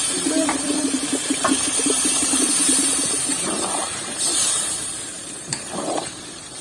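Water poured from a plastic jug into an iron karahi of browned chicken curry, splashing into the hot pan for about four seconds before easing off.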